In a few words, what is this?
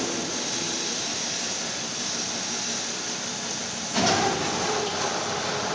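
factory machinery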